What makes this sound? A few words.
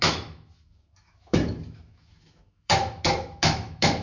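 brick chipping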